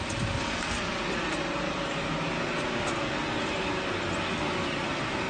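Steady machine hum with a few faint ticks about half a second in.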